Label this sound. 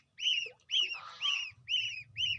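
gosling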